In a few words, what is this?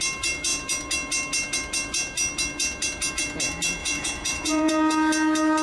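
train horn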